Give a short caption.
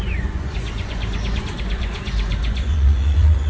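Opossum eating bread.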